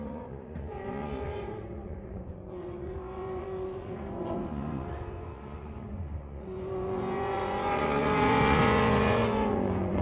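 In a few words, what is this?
race car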